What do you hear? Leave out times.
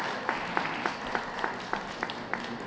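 Audience applauding: a dense, steady patter of clapping.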